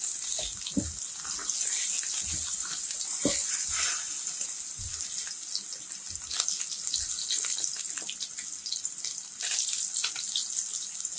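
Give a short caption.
Ground-meat hamburger patties searing in oil in a frying pan, a steady sizzle with scattered pops and crackles as their outsides brown.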